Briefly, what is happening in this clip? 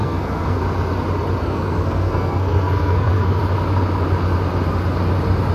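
Heavy truck's diesel engine running steadily with a low drone, growing gradually louder.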